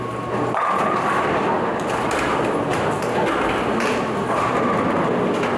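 Bowling alley din: a bowling ball crashes into the pins about half a second in, followed by scattered knocks and clatter of balls and pins across the lanes.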